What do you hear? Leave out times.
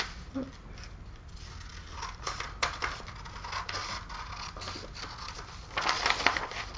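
Scissors snipping through a sheet of paper in a series of cuts, with the rustle of the paper being handled.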